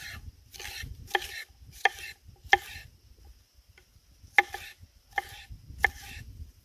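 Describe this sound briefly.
Kitchen knife slicing a yellow bell pepper into strips on a wooden cutting board, each cut ending in a sharp knock of the blade on the board.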